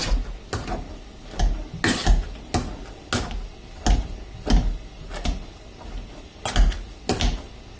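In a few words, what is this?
utensil knocks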